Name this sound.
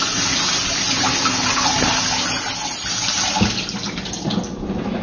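faucet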